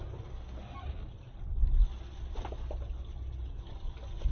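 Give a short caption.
A boat engine running with a steady low rumble, with wind buffeting the microphone and occasional knocks.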